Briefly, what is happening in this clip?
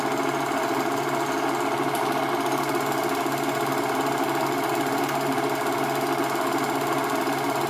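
Cine film projector running: a steady, fast mechanical clatter from the film-advance mechanism.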